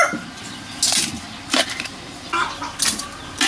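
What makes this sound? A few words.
rooster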